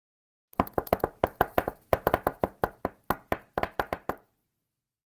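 Many balls bouncing: a quick, uneven run of sharp bounce taps, about seven a second, starting about half a second in and stopping about a second before the end.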